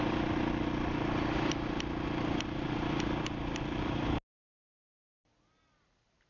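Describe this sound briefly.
Dirt bike's single-cylinder four-stroke engine running steadily at speed, heard from a camera mounted on the bike with heavy wind rush over the microphone and a few sharp clicks.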